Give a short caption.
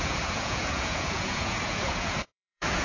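Waterfall rushing steadily, the creek running full after recent rains.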